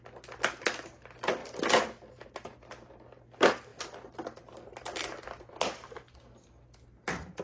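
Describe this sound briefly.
Clear plastic blister packaging crackling and crinkling as action figures are worked free of it.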